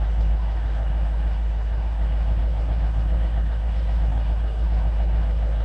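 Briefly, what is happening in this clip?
Wheel loader's diesel engine running, heard from the cab.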